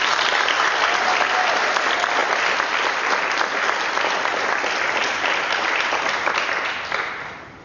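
Audience applauding, dense and steady, dying away about seven and a half seconds in.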